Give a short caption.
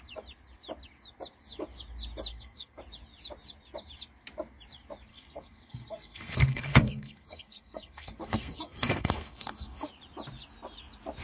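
Newly hatched chicks peeping constantly in quick, high, falling notes while the broody hen keeps up low, repeated clucks.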